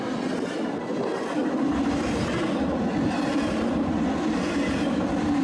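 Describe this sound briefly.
Double-stack intermodal freight train's container well cars rolling past at speed: a loud, steady rumble of steel wheels on rail, with repeated clacking as the wheels cross rail joints.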